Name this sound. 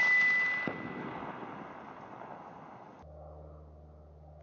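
rifle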